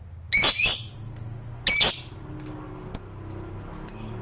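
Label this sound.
lovebird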